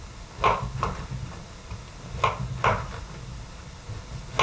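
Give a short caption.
Kitchen knife cutting through rye bread and knocking on a wooden cutting board.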